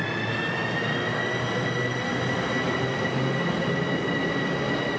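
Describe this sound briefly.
Long Island Rail Road electric multiple-unit train pulling out.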